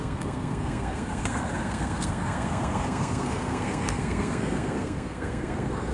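Wind buffeting the microphone in a steady low rumble, with a few brief sharp wing flaps from feral pigeons crowding close by.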